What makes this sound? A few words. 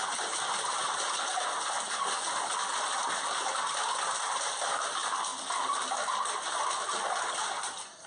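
water splashing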